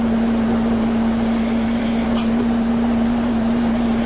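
A steady machine hum at one low pitch over an even hiss, starting abruptly; a brief click sounds near the end.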